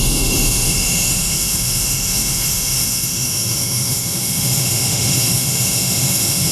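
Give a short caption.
Small motor-driven circulation pump running steadily and pushing water through tubing into an ultrasonic tank, with a low hum under a steady high-pitched whine made of several tones.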